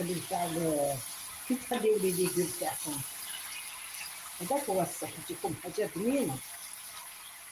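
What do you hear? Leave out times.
Chunks of vegetables frying in oil in a stainless steel pot while they are stirred with a wooden spatula, with a steady hiss.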